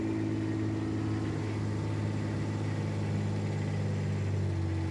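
Side-by-side utility vehicle's engine running steadily while driving along, a constant low hum.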